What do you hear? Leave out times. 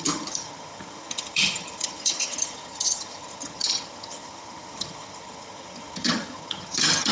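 Scattered small clicks and taps of fingers handling a smartphone's motherboard and cables as it is pressed back into the phone's frame.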